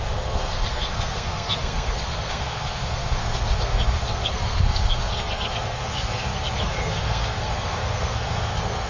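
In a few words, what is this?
ambience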